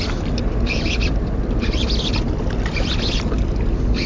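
Steady wind rumble on a GoPro's microphone, with short hissing bursts coming about once a second.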